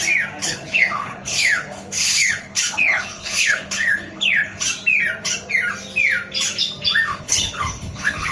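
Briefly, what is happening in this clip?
A caged male samyong, a leafbird, singing without pause: a fast, unbroken string of short, sharp notes, each sweeping down in pitch. A steady low hum runs underneath.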